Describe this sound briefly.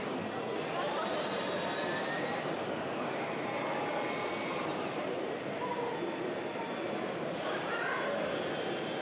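KUKA industrial robot arm's servo drives whining.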